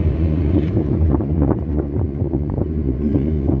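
Car driving along a road, heard from inside the cabin: a steady low rumble of engine and tyres on the road.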